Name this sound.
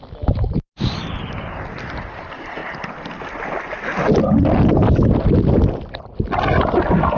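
ocean waves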